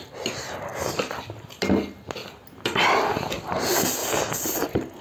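Spicy instant noodles being slurped and eaten with chopsticks, with breathy mouth noises and small clicks, and one long loud slurp about three seconds in.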